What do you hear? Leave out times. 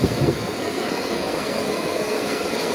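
ChS4T electric locomotive with a passenger train starting to move: a steady running hum from the locomotives.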